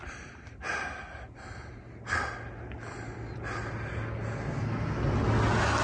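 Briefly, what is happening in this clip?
A person breathing hard.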